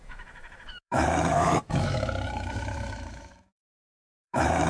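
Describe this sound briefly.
A gull calling: a few calls.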